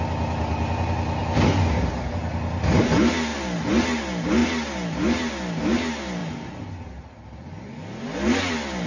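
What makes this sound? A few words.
motorcycle engine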